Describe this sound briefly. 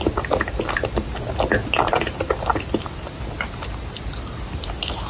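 Close-miked biting and chewing of a plain marshmallow.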